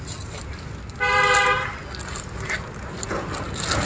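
A vehicle horn sounds once, a steady single-pitched toot lasting under a second, about a second in, over a steady low rumble.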